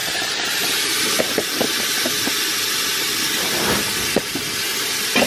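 Kitchen tap running, a steady hiss of water, with a few light knocks as the camera is handled and set in place.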